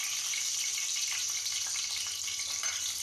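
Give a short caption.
Oil sizzling in a steel frying pan.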